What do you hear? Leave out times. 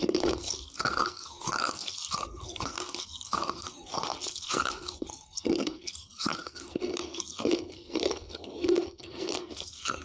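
Close-miked crunching and chewing of pieces of a soaked terracotta clay piggy bank (gullak), with dense crisp crackles as the clay is bitten and ground.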